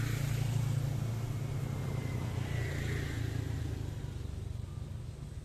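An engine running with a steady low hum, loudest about half a second in and fading away over the last couple of seconds.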